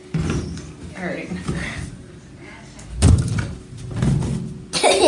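Dull thumps of a Wubble Bubble inflatable ball being batted and bounced, the loudest about three seconds in; a girl laughs near the end.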